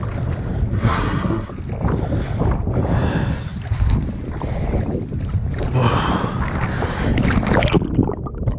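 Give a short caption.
Wind buffeting the microphone over choppy sea, with water slapping and splashing around a water skier waiting in the water with ski tips up.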